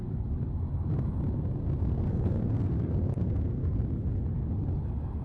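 A volcanic eruption roaring: a loud, steady low rumble with no breaks.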